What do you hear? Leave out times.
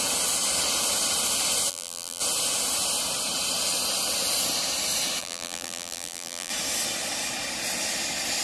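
Steam locomotive standing and hissing steam steadily.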